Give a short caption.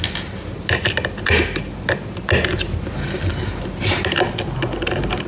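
Small screwdriver working out the tiny screws of a hard disk drive's platter clamp: faint, irregular metal clicks, ticks and short scrapes of tool on screw head and clamp.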